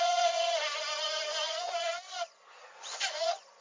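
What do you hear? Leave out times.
Corded hammer drill boring out ball joint rivets, heard sped up tenfold: a high, wavering whine that stops and starts again many times in short breaks.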